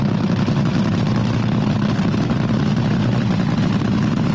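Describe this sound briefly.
Top Fuel dragster's supercharged, nitromethane-burning V8 running steadily at idle.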